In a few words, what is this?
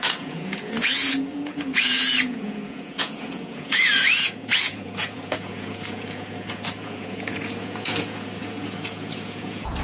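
cordless driver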